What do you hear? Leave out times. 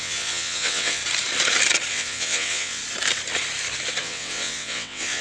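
Snow shovel blade pushed along the path, scraping through a thin layer of snow in a continuous rough, grating hiss with scattered small clicks.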